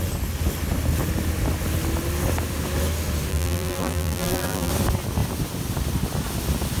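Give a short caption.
Motorboat engine running steadily under way, with wind buffeting the microphone and water rushing along the hull.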